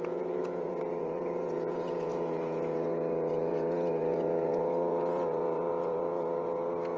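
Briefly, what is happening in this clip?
Simulated engine sound from a 1:10-scale RC crawler's on-board sound unit, running at a steady pitch.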